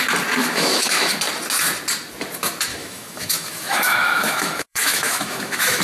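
Siberian Indian Dog puppies scuffling in play, with scattered scratching and clicking as paws and claws scrabble over the pen floor. A brief, faint, high whine comes about three and a half seconds in.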